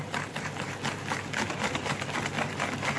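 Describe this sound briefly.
Wire whisk beating chocolate cake batter in a glass bowl by hand.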